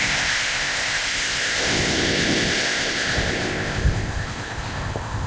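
Waves washing over a shingle beach: a steady hiss that swells at the start and slowly fades toward the end, with a low rumble underneath.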